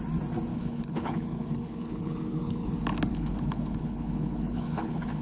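JCB backhoe loader's diesel engine running steadily under load while the backhoe digs, with a few short clicks and knocks about a second in and again around three seconds in.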